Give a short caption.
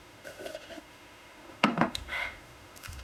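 A person eating crispy deep-fried pork belly (su rou): faint chewing and small mouth sounds.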